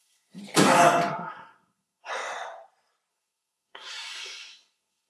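A man sighing and breathing out audibly several times, short separate breaths with brief silences between them. The first, about half a second in, is the loudest and begins with a sharp click.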